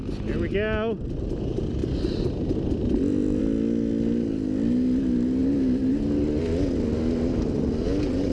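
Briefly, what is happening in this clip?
Dirt bike engine pulling hard under load up a steep climb, held at high revs with the pitch wavering as the throttle works.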